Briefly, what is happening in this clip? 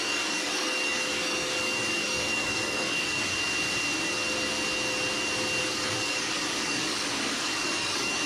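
Karcher electric pressure washer running steadily, its motor whining over the hiss of the water jet.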